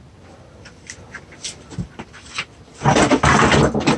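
Handling noise at the rifle and fill hose: faint scattered clicks and taps, then about a second of louder rustling and scraping near the end.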